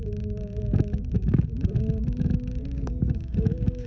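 A vehicle rolling slowly along a gravel dirt road: a continuous low rumble from the engine and tyres, with irregular knocks as it goes over bumps. A low humming tone under it shifts pitch in steps several times.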